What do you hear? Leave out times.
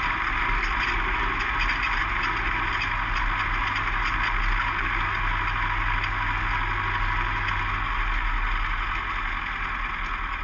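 Light aircraft's piston engine running steadily at low power while the plane taxis over a grass strip, heard from inside the cockpit.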